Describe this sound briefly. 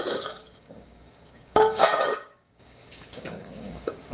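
Kittens eating wet cat food from stainless steel bowls: chewing and lapping, with sharp clinks as their mouths and the food knock the metal. Now and then a low growl while they eat.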